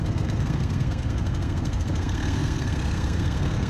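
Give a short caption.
Enduro motorcycle engine running as the bike is ridden, its revs rising and falling with the throttle.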